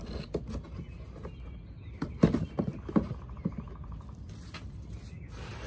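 Cardboard box and its packing being handled: scrapes and a few sharp knocks, the loudest about halfway through.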